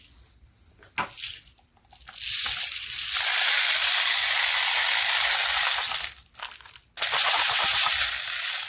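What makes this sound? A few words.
BBs pouring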